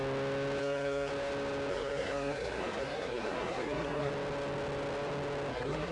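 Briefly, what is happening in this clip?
Electric motor and propeller of a HobbyKing SkyEye FPV model plane in flight, a loud steady whine with a lower hum beneath it. The pitch dips and rises a few times as the throttle changes, over a rushing noise.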